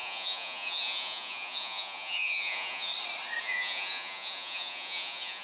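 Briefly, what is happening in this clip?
Many birds chirping and calling over a steady background hiss.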